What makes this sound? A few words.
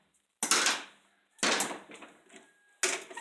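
hand tools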